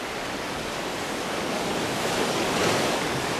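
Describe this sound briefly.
Ocean surf breaking and washing onto a sandy beach.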